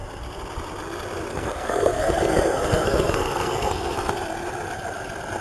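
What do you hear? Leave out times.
Razor electric scooter riding past on a dirt trail.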